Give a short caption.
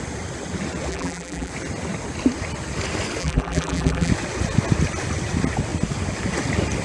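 Seaside ambience: wind buffeting the microphone over a steady wash of sea water.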